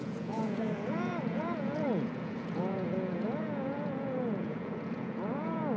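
A man's voice making wordless gliding vocal sounds that swoop up and down in pitch, over the steady low drone of a car cabin.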